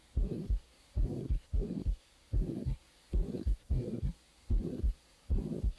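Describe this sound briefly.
Recorded heart sounds with a murmur.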